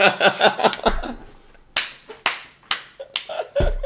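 Two men laughing hard, the laughter coming in quick pulses, with four sharp slaps about two a second midway through.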